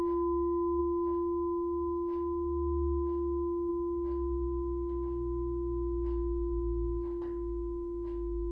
A short 10 minute meditation in the basement studio of Berkshire Pilates. The fading sound of the meditation bell reveals traffic, notably the low rumble of engines and boom of car stereos. The electric heater buzzes and clicking as it warms-up and together with the clock adds a sense of constancy to the sound of the space. (Spaced pair of MKH 8020s + SD MixPre6)